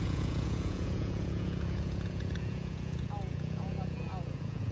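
Quad bike (ATV) engine running close by, growing a little quieter over the seconds, then breaking off suddenly at the end.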